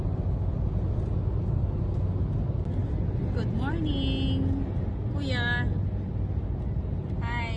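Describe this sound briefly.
Steady low road and engine rumble inside a moving car's cabin.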